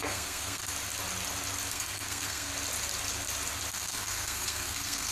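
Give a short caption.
Sliced onions sizzling steadily in hot oil in a metal kadai.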